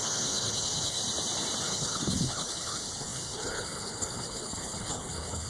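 Outdoor ambience: a steady high hiss, with a quick run of about four faint bird calls one and a half to two and a half seconds in.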